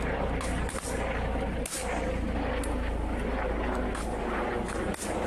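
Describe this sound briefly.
Shotguns firing at driven partridges, a dozen or more shots irregularly spaced, some close together, from more than one gun. Heavy wind rumble on the microphone runs under the shots.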